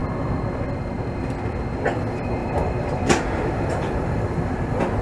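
Toden Arakawa Line streetcar running along its track, heard from inside: a steady low rumble broken by a few sharp wheel clicks, the loudest about three seconds in.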